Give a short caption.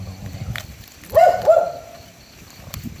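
Wet water plants and a fishing line tangled around a hooked snakehead rustle and crackle as they are pulled apart by hand.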